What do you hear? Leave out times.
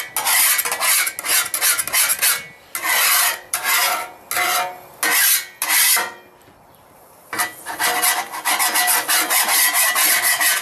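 Metal griddle scraper scraping the hot, wetted steel top of a Blackstone 17-inch propane griddle, in runs of quick back-and-forth strokes with brief pauses, clearing off cooked-on residue.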